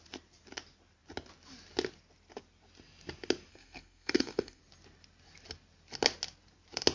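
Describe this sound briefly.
Hard sour candy being crunched and chewed in the mouth close to the microphone.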